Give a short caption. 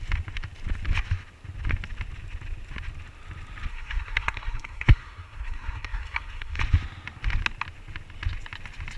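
Mountain bike riding fast down a dirt trail: tyres rolling over packed dirt and dry leaves, the bike rattling with frequent sharp knocks over bumps, and a constant low wind rumble on the microphone.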